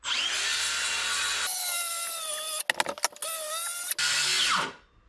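Circular saw spinning up and cutting across the bottom of a wooden door to undercut it, its motor pitch dipping under load. It stutters in a few quick breaks about three seconds in, runs again, then winds down with a falling whine near the end.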